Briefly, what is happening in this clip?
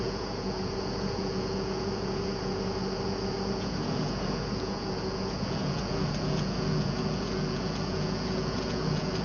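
Truck-mounted borewell drilling rig running steadily.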